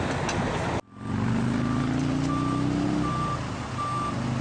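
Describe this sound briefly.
Work truck's engine running as it moves.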